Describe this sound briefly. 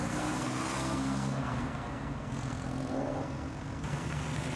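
Cars driving past at low speed and pulling away, their engines rising in pitch as they accelerate.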